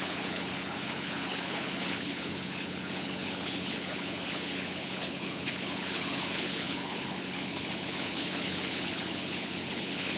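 A tour boat's engine running steadily under way, a constant low hum, with the rush of wind and water passing the hull.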